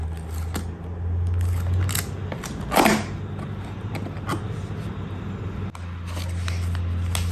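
Unboxing handling noise: fingers peeling the seal sticker off a cardboard camera box, with one loud, short crackle a little over two and a half seconds in, then light taps and paper rustles as the box is opened. A steady low hum runs underneath.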